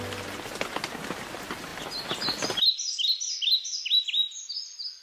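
Rain falling and dripping from a roof eave for about three seconds, then giving way to small birds chirping in quick, repeated short high notes.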